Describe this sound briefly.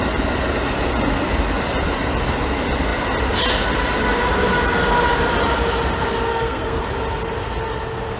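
Amtrak Acela Express high-speed electric trainset passing: the rush of wheels and air builds to a peak, holds while the cars go by and fades as it recedes, with a steady whine underneath.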